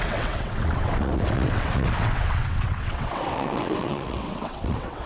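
Wind buffeting the microphone over water sloshing and splashing around a person standing in shallow water.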